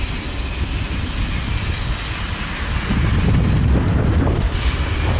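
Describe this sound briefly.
Wind rumbling on an action-camera microphone, with tyre rumble from a bike rolling over paving stones.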